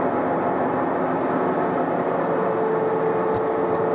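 Metal lathe running and turning a long, thin metal shaft supported by a follower rest, a loud steady machining noise. A steady whine joins in about three seconds in.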